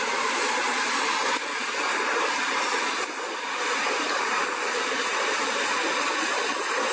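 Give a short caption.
Caterpillar 320CL hydraulic excavator digging, its diesel engine and hydraulics making a steady hissing mechanical noise, with more excavators working alongside.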